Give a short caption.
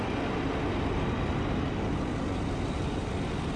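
Massey Ferguson MF 487 combine harvester running steadily, unloading grain through its extended auger into a trailer.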